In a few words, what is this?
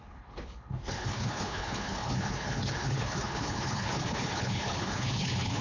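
water tap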